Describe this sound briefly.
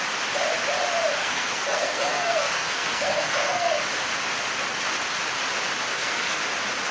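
Spotted dove (chim cu gáy) cooing.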